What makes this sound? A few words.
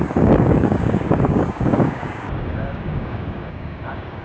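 jet engine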